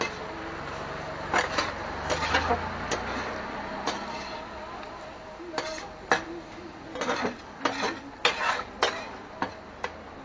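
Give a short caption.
Offal skewers sizzling on a flat iron griddle, with sharp irregular clacks and scrapes of metal tongs and a spatula on the hot plate as the skewers are turned and pushed about.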